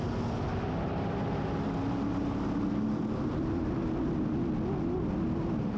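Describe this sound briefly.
Racing hydroplane's engine running hard at speed, heard from on board the boat, its note wavering up and down, over a steady rush of wind and water.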